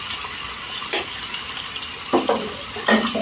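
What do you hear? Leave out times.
Wooden spoon stirring meat in a stainless steel pot over a steady sizzle, with a few sharp knocks of the spoon against the pot.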